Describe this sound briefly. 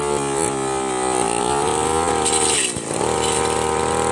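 Backpack brush cutter with a metal blade, its small engine revving up and dropping back again and again as the blade cuts through thick grass and cassava stems.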